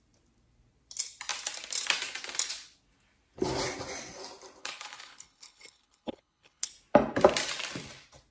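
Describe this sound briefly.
Small aquarium stones clinking and rattling in about six separate bursts as handfuls are scooped from a mug and dropped onto the soil of a ceramic succulent pot as top dressing.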